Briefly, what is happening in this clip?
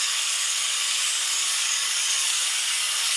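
Angle grinder cutting through stainless-steel braided PTFE fuel hose held in a vise.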